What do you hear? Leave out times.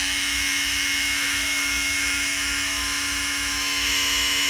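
Bevel Pro hair clipper running steadily, plugged in on its charging cord on its first run out of the box.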